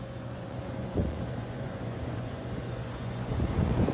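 Iced-over 2019 Oxbox heat pump outdoor unit running in heat mode: a steady low hum from the fan and compressor with a faint steady tone above it. The coil is frozen and the unit is due for a defrost cycle that it is not starting, so barely any air moves through it. A brief bump about a second in and another near the end.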